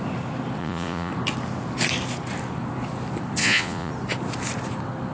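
Scattered footsteps or scrapes on gravel, with two sharper clicks about one and a half and three and a half seconds in, over a steady low outdoor hum.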